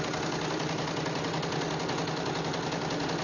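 CNY portable embroidery machine stitching a design in its hoop: a fast, even clatter of needle strokes. It runs smoothly after the area around its rotary hook was re-set and sanded, which the repairer judges smooth enough without replacing the rotary hook.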